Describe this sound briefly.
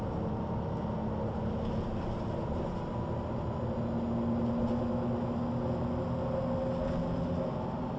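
MAN NG 313 articulated city bus with ZF automatic gearbox, heard from inside the passenger cabin while driving. The engine and running noise drone steadily, and the engine tones shift in pitch a few times as the speed changes.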